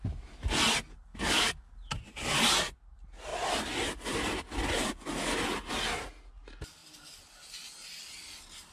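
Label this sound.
vacuum cleaner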